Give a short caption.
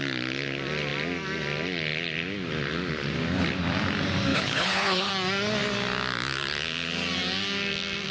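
Several motocross bikes racing past, their engines revving up and down as riders work the throttle and shift through the corners.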